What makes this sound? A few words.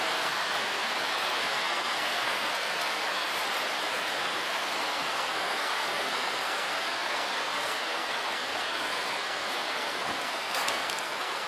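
rain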